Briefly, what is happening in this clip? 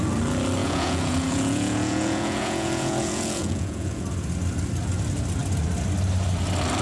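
Mega mud truck's engine held hard in the throttle as it pushes through deep mud. The revs climb and drop back several times.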